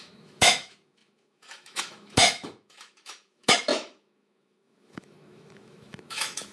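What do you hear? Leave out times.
Dart Zone Pro MK2 foam-dart pistol being primed and fired: a string of sharp snaps and clacks, about a dozen at irregular spacing.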